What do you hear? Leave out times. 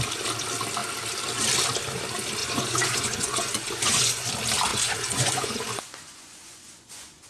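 Kitchen tap running into a stainless steel bowl of napa cabbage leaves and enoki mushrooms in the sink, water splashing over the vegetables as they are rinsed.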